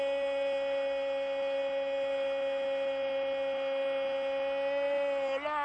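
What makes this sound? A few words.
commentator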